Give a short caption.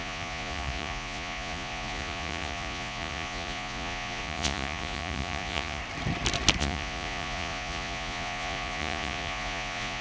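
Wind and road rumble on a bicycle-mounted action camera while riding, with a faint constant whine over it and a few sharp clicks and knocks from the bike.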